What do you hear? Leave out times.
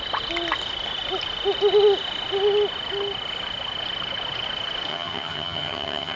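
Night-time pond ambience.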